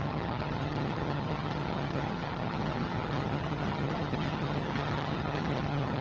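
Loud, steady rushing noise of a train running at speed, with wind buffeting the microphone.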